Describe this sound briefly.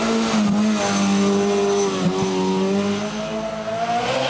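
A Ferrari F430's V8 engine revving hard up a hill-climb course, its pitch rising and dropping as it shifts gears.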